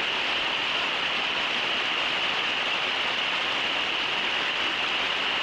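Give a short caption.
Steady rush of river water, an even hiss with no distinct events.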